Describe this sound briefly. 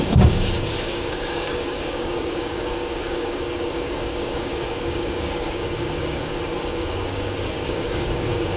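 Breville air fryer oven running, a faint steady hum.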